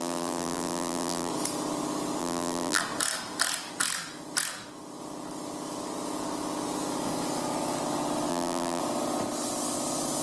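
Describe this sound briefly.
Power drill running steadily, as when driving screws through a door jamb into its shims.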